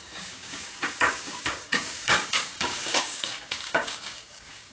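A run of sharp wooden knocks and taps from toddlers' hands, knees and feet on a wooden climbing triangle and its slide board, the loudest a little over two seconds in.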